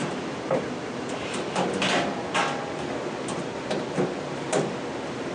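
Stainless-steel sheet-metal panel of a Miele PG 8583 dishwasher being fitted back on by hand: a series of metal knocks and clicks as it is worked into place, the loudest a little over one and a half seconds in.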